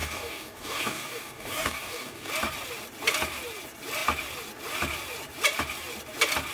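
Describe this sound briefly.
Wooden pump drill being pumped to spin a 3D-printed generator.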